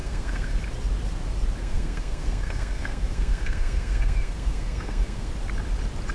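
Low wind rumble on the microphone, with faint scattered high chirps and a few light clicks.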